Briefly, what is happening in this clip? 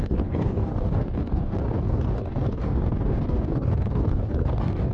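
Wind buffeting the microphone over a motorcycle running at road speed.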